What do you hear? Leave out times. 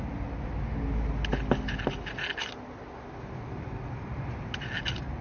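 Electric throttle actuator of a BMW M57 diesel throttle body, with its cover off, making small position corrections against a hand forcing the butterfly: a faint motor buzz and gear handling.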